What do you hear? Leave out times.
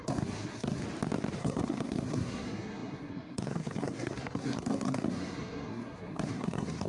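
Aerial fireworks shells bursting in rapid, overlapping volleys of bangs.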